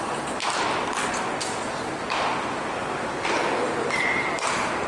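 Baseball bats hitting pitched balls in indoor batting cages: a string of about five sharp cracks and thuds that echo around a large hall, with a brief high ring about four seconds in.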